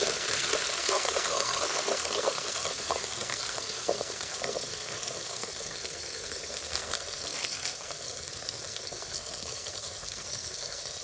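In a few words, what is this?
hose water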